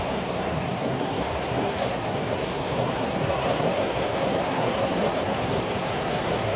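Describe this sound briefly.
Fontan Geyser jetting steam and water.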